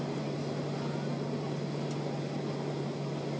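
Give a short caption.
Steady cabin noise inside a jet airliner taxiing: an even hum of the engines and air systems at taxi power.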